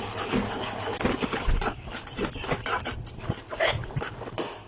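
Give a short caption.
Potato masala gravy simmering in a metal pan while a metal spoon stirs it.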